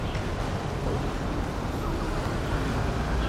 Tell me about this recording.
The elderly in the singing outside the MRT station, Sony PCM D50 + Soundman OKM II